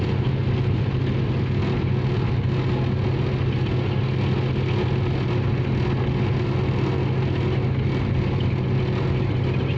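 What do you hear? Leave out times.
Diesel-electric locomotive running steadily at speed under a constant engine drone with a strong low hum, mixed with wheel-on-rail and rushing-air noise.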